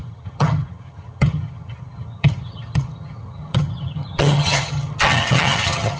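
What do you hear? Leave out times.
A football kicked up repeatedly off the foot.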